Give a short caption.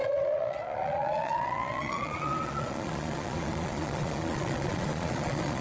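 CNC glass cutting machine running.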